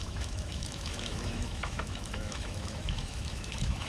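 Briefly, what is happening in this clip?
Sea water moving and splashing around concrete pier pilings under a steady low rumble, with faint voices in the background.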